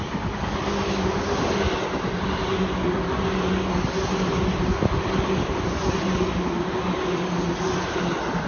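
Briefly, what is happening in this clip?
Seibu 2000 series electric train running past along the platform: wheels rumbling on the rails under a steady two-note hum from its motors.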